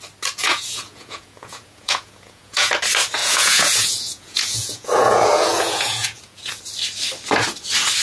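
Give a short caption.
A sheet of paper being folded by hand: rustling and crackling as it is handled and slid, with sharp crisp snaps as the folds are creased flat, in spells separated by short pauses.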